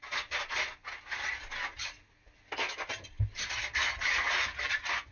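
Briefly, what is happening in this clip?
Loose plastic Lego bricks clattering and rattling in short, irregular bursts as they are kicked and scattered across the floor, with a couple of low thuds.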